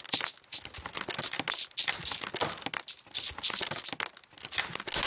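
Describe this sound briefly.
Ambient beat track built on campfire crackling: dense crackles and pops.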